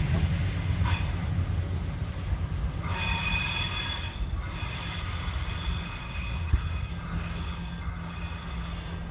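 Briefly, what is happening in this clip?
Adelaide Metro 3100-class diesel railcar passing close by, its engine running low and steady under high-pitched wheel squeal.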